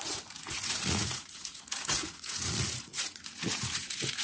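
Clear plastic protective film on a diamond-painting canvas crinkling and crackling irregularly as hands smooth it down and lift it.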